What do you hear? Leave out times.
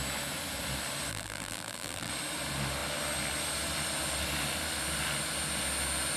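Model turbine engine of a giant-scale RC Bell AH-1 Cobra helicopter running on the ground. Its high whine climbs slowly in pitch and grows gradually louder as the engine spools up.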